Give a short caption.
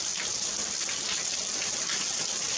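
Steady rain: an even, high hiss of many small drops falling, unchanging throughout.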